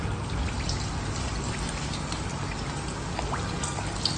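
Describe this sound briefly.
Rice-flour papdi deep-frying in hot oil.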